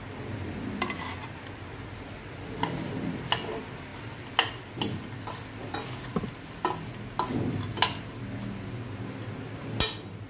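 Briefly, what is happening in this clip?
A metal spoon stirring a dry mix of nuts and raisins on a plate, with irregular clinks and scrapes of the spoon against the plate.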